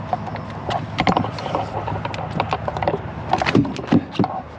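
Irregular clicks, knocks and rubbing from a camera being handled against the RV's sidewall and a telescoping aluminium ladder being gripped and climbed down, over a faint steady low hum.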